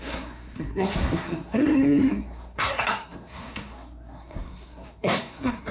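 Men coughing and laughing through mouthfuls of pizza, in a few short bursts.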